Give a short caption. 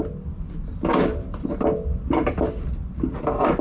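Metal tools clanking on a small mower engine as the flywheel is worked loose from the crankshaft: a few scattered clanks.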